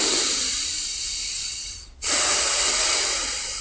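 A man taking two long, deep breaths close to the microphone, each about two seconds, the second following straight after the first.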